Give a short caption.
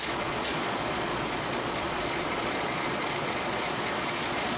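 Steady fan-like hiss of room noise.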